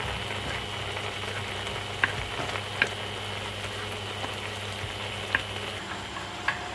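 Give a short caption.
Clams cooking in a frying pan on the stove, a steady hiss, with chopsticks tapping and scraping against the pan in irregular clicks.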